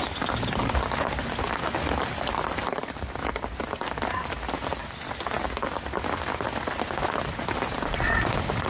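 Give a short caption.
Steady rain, a dense stream of individual drops striking a surface.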